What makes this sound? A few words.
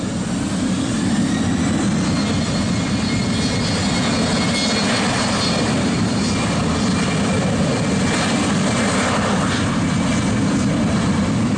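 jet engine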